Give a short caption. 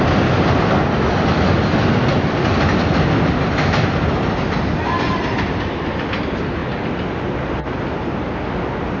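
New York City subway train pulling out along the elevated track, wheels clattering over the rail joints.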